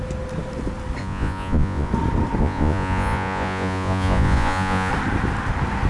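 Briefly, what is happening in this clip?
Wheelchair rolling along a concrete sidewalk: a steady low rumble from the wheels with scattered sharp clicks and knocks.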